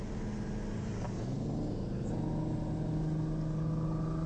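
Twin-turbo Dodge Challenger SRT Hellcat's V8 heard from inside the cabin, cruising with a steady engine drone over road noise. The pitch rises gently over the second half as the car picks up a little speed.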